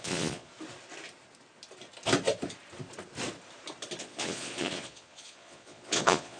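Cardboard box being opened by hand: its end flaps pulled and prised apart, giving a run of scraping, rustling bursts, the loudest near the end.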